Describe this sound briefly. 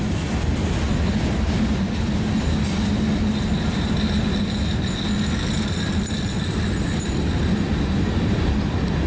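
Freight train cars rolling past, their steel wheels clicking steadily over the rail joints under a continuous heavy rumble.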